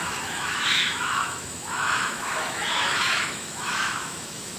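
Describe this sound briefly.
Animal calls.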